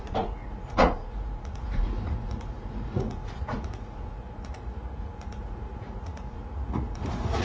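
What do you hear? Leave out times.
A kitten playing on a blanket: scattered small clicks and taps.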